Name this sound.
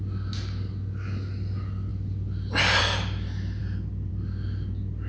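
breathing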